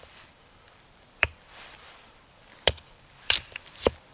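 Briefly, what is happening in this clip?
Penobscot Bay kindling axe splitting firewood on a wooden chopping block: about five sharp chops, unevenly spaced, the first and fourth the loudest.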